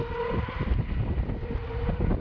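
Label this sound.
e-bike motor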